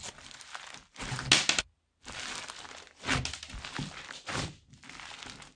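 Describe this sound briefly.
Hands squeezing and pressing crunchy floam slime packed with foam beads: a series of crackling, popping squishes.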